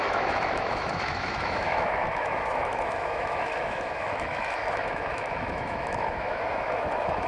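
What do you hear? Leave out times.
Transall C-160's two Rolls-Royce Tyne turboprop engines during the landing rollout on the runway.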